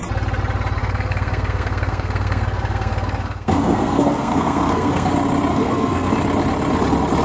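Engine running steadily with a fast, even low chugging; about three and a half seconds in it cuts abruptly to a different, fuller engine sound that runs on steadily.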